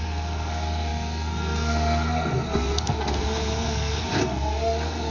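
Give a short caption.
Caterpillar hydraulic excavator running under load: steady diesel engine with a wavering hydraulic whine as the bucket scrapes through dry grass and brush.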